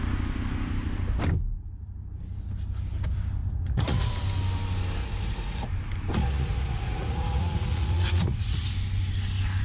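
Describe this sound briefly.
A car's engine hums steadily at idle.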